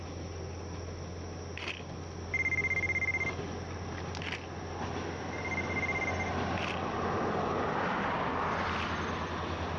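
Distant single-car diesel railcar running along a riverside track, its engine and wheel noise swelling about halfway in. A short, high trill sounds twice, about two and a half and six seconds in, along with a few sharp clicks.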